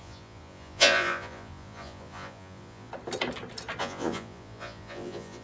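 Small clicks and rattles of wiring and connectors being handled inside an opened microwave oven's metal chassis, with one sharper clatter about a second in.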